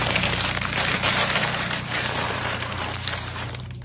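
Packaging crinkling and rustling as it is handled and unwrapped, dying down near the end.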